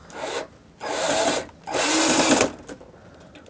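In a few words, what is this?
cordless drill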